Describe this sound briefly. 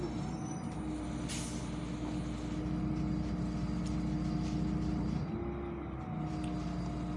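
Articulated city bus heard from inside the passenger cabin, coming to a standstill.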